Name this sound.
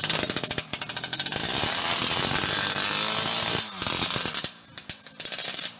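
moped engine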